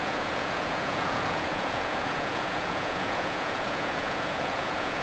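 Steady rushing hiss of a microwave oven's inverter and cooling fan running while it drives an induction coil that is heating water in a tin can.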